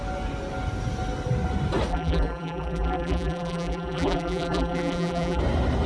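Kintetsu electric train passing, its wheels clacking over rail joints in two quick pairs, about two and four seconds in, over a rumble that grows louder and a steady hum.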